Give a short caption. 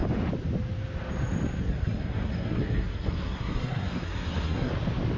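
Wind rumbling on the microphone and road noise from a Lime electric rental scooter riding along city streets, a steady, loud, gusty noise.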